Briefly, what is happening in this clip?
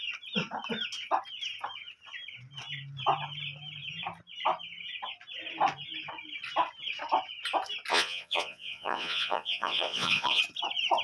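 Aseel chickens in a flock: chicks peeping continuously in rapid high chirps while the adult hens and rooster cluck in short calls.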